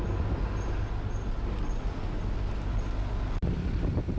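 Engine and road noise inside a moving city bus: a loud, steady rumble. A faint high ticking about twice a second runs through the first half. The sound drops out for an instant about three and a half seconds in, then carries on.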